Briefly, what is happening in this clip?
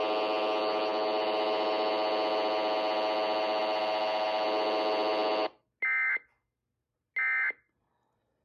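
SAGE 1822 EAS ENDEC sending an Emergency Alert System alert.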